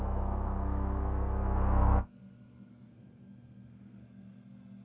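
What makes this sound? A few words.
rain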